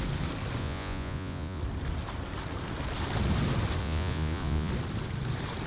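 Wind buffeting the microphone, a rough low rumble that rises and falls in gusts, over the wash of small waves against shore rocks.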